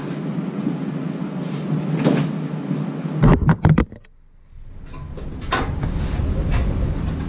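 Handling noise: a moving blanket being pulled out with light rustling, then a quick run of sharp knocks about three seconds in as the camera is picked up and moved, a brief dropout to near silence, and afterwards a low rumble with a few scattered clicks.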